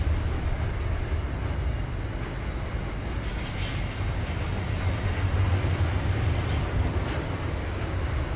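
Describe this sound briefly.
Container freight train wagons rolling past with a steady low rumble of wheels on rail.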